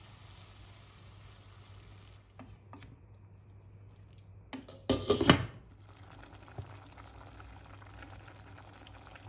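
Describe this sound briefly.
Broccoli, onion and potato sizzling in oil in a stainless steel pot while being stirred. After a cut, hot water is poured over them.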